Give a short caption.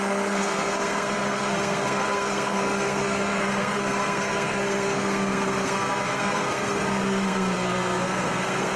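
Claas Jaguar self-propelled forage harvester and silage trucks working side by side in standing corn: a continuous machine drone with a steady low hum.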